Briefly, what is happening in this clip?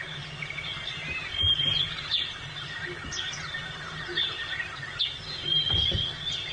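Small birds chirping and calling back and forth, many short whistles and chirps overlapping without a break, over a steady low background rumble.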